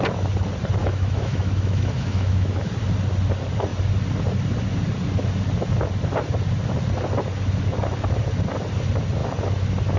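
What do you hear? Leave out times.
Fast patrol boat running at speed: a steady low engine drone under the rushing noise of the wake and spray, with wind buffeting the microphone.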